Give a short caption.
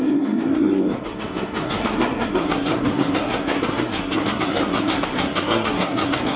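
Western Maryland 734, a 2-8-0 Consolidation steam locomotive, working with a rhythmic exhaust beat and rail clatter that grows louder as it approaches.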